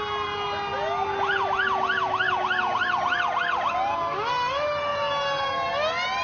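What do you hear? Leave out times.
Several emergency-vehicle sirens sounding at once as a sheriff's patrol car and other emergency vehicles pass: slow wails rising and falling over one another.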